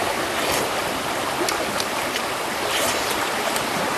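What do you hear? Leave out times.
A steady rushing noise like running water, with a few small clicks and ticks over it.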